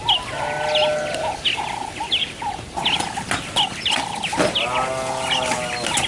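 Chickens clucking, with small birds chirping over and over and a few sharp clicks.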